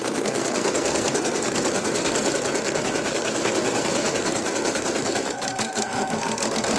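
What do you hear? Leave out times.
Brother NV2600 computerized embroidery machine stitching a design at speed, a fast, even needle clatter.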